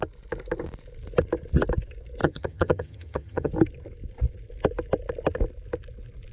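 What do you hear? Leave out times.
Muffled underwater sound of a freediver swimming up from the reef, heard through the camera's housing.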